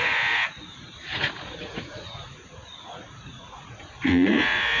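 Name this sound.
hair clippers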